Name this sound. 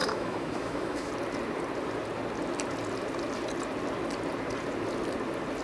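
eating sounds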